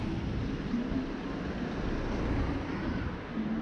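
Busy market street ambience: a steady low rumble with brief, faint fragments of voices.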